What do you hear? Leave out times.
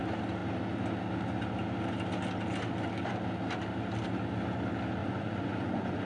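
Sawmill circular saw running steadily and cutting through a log over the hum of the mill machinery.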